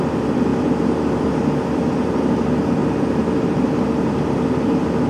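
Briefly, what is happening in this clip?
A steady, loud mechanical drone with a constant hum in it.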